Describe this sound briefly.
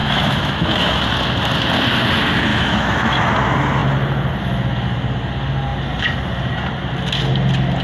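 John Deere 130G excavator working a pile of demolition debris: its diesel engine runs steadily under continuous crunching and crackling of broken wood and rubble.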